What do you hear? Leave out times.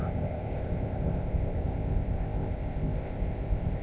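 Cabin noise of an ED4M electric multiple unit running at speed: a steady low rumble of wheels on track with a constant thin whine above it.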